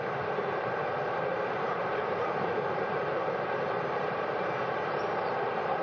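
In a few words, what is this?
launch pad ambience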